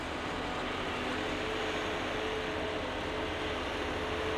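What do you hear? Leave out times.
Doosan DX225LC hydraulic excavator running steadily under load as it digs and swings, its diesel engine and hydraulics giving an even drone.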